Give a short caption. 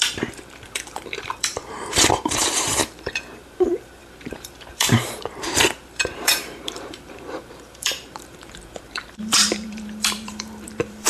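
Close-miked wet mouth sounds: sharp, irregular smacks and clicks of a man licking sticky ogbono soup off his fingers and chewing a small bite of oatmeal fufu.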